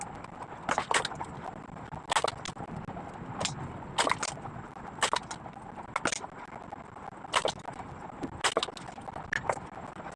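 Sharp snips of hand pruning shears cutting flower stems and leaves, about one a second and sometimes two in quick succession, over steady background noise.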